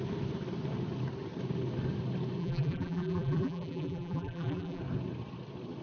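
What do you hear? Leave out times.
Small boat's engine running steadily at an even pitch as the boat moves across open water.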